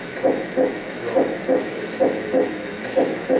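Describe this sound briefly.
Heartbeat sound.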